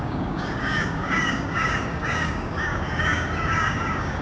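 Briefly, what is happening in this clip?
A flock of birds calling, in several bouts of rapid, repeated short calls with brief pauses between them.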